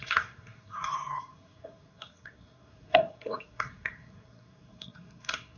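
Water splashing and dripping in a bathroom sink as a wet kitten is washed by hand: scattered small splashes and drips.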